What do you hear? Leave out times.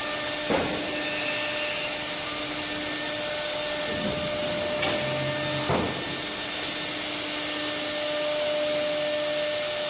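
Fiber cement board grooving and slot milling line running.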